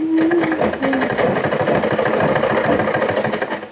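Sewing machine stitching cloth: a rapid, even clatter of needle strokes that starts about half a second in and stops just before the end.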